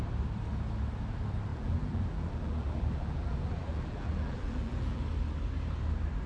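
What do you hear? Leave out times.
City street ambience: steady traffic noise with a heavy low rumble.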